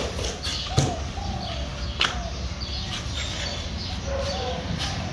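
A toddler's light, scattered footsteps on a rubber playground surface, with short bird chirps over a steady low background hum.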